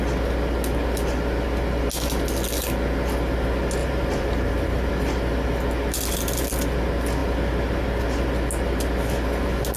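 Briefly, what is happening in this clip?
Scattered short scratchy rustles of release-paper backing being peeled off foam adhesive strips.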